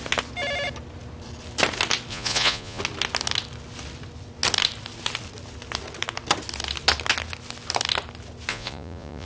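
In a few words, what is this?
bubble wrap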